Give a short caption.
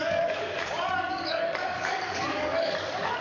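Basketball being dribbled on a hardwood court, with repeated bounces, amid voices of players and spectators echoing in a large hall.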